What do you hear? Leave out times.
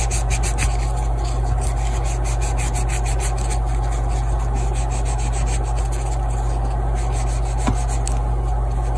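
Steady, rapid hand rubbing on a small lock cover, polishing the area around the drilled hole to take out drill-bit scratches.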